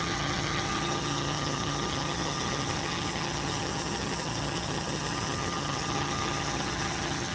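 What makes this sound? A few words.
tractor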